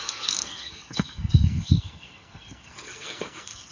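Small birds chirping faintly in short high notes, with a few low thumps about one and a half seconds in.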